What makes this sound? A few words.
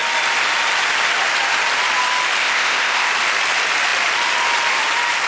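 applause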